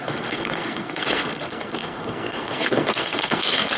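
Sheet of origami paper rustling and crinkling as it is creased and folded by hand, with small crackles, faint at first and louder in the last second or so.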